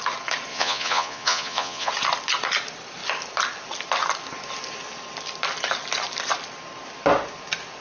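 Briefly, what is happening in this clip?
Metal spoon clinking and scraping against a stainless steel bowl of ricotta mixture, in a run of small irregular clicks.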